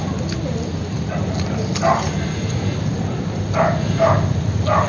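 A dog barking four short times over a steady high chirring of insects.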